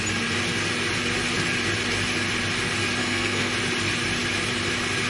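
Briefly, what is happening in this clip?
Electric blender motor running steadily with a pitched whirring hum.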